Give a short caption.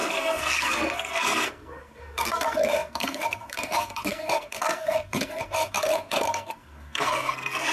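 Metal spoon stirring a thick milky corn-and-coconut mixture in a metal pot, scraping against the pot.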